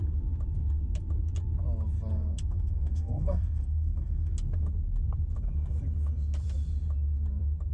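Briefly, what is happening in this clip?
Road noise inside a car's cabin while driving along a town street: a steady low rumble of engine and tyres, with scattered light clicks and rattles.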